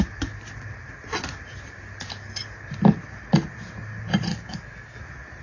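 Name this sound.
card pack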